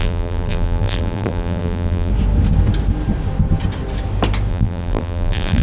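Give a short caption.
Aluminium foil on a wall crinkling and crackling as fingers press into it and pull it apart, in irregular sharp crackles over a low steady hum.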